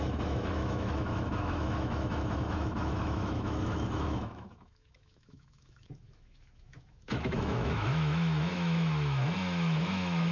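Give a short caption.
1994 Kawasaki jet ski's twin-carburettor 750 two-stroke engine starting on a flushing hose.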